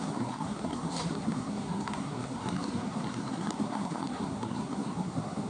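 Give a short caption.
Diesel locomotive engine idling steadily, a low even hum.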